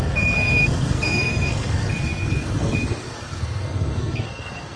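A vehicle's reversing alarm sounds a high beep about once a second over a low engine rumble. Near the end the beep shifts to a slightly higher pitch.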